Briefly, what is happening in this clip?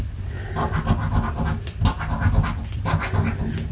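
A coin scraping the scratch-off panel of a lottery scratchcard, faint, in many short quick strokes.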